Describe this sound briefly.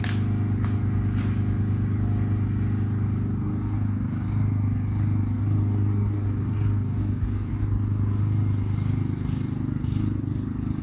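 Traxxas Nitro Slash's small nitro engine running steadily at low speed during break-in, a continuous buzzing hum.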